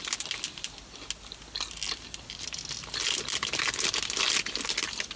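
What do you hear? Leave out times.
Crinkling of a Flamin' Hot Cheetos chip bag used as a wrapper around a burrito, in several short bursts of crackle as it is handled, mixed with chewing.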